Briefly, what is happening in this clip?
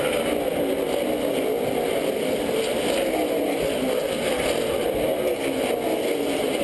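A field of NASCAR stock cars' V8 engines running at speed, many engine notes overlapping and rising and falling as cars go by.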